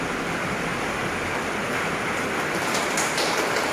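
Steady hiss of room noise in a large hall, with a few hand claps starting about three seconds in.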